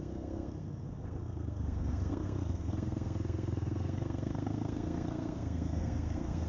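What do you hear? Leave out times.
Trail motorcycle engine running under way while riding, its revs rising and falling.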